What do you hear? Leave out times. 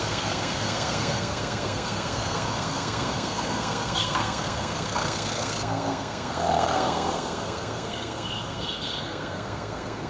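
Steady road traffic, mostly motorcycles and cars going by, with one louder vehicle passing late on.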